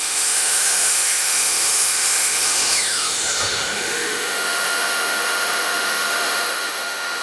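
Miter saw cutting the end off a glued plywood block with a loud, high hiss. About three seconds in the blade is let go and its whine falls in pitch as it spins down, leaving a steady high whine.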